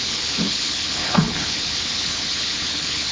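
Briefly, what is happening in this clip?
Work at a 300-ton hydraulic trimming press.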